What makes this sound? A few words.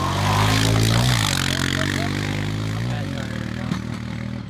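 ATV engine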